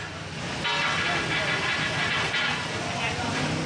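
Road traffic running steadily, with a vehicle horn sounding for about two seconds starting about a second in.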